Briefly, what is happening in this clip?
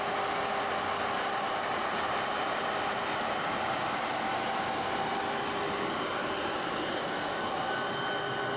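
Steady whir of a running SMTW H163 cylindrical grinder, mostly the cooling fan of its 15 HP grinding-wheel motor, with a steady hum tone: a smooth, quiet-running machine.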